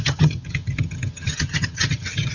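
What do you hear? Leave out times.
An engine running with a rapid, uneven pulsing beat.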